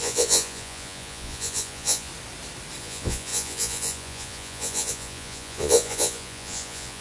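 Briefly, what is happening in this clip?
Graphite pencil drawing on sketchbook paper: short scratchy strokes in irregular clusters, with brief pauses between them.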